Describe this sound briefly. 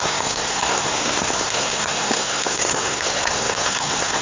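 Steady rain falling: an even hiss with many sharp drop ticks scattered through it.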